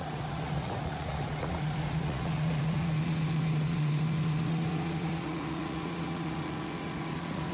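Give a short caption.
Motorboat engine running steadily at towing speed, a constant low drone over the rush of wind and water.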